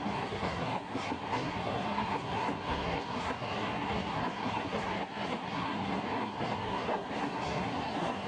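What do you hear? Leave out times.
Cement freight train passing slowly.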